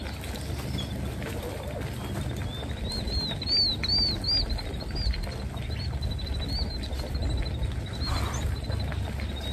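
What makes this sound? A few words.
chicken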